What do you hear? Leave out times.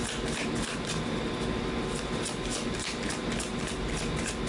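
A tarot deck being shuffled by hand: a quiet, quick run of soft card clicks and slaps, a few louder than the rest.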